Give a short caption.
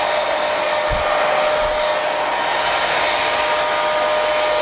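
Parlux 3500 hair dryer running steadily: a rush of blowing air with a steady motor whine.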